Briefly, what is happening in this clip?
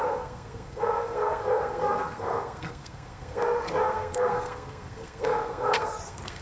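Dogs barking in quick runs of several barks, six runs with short pauses between them.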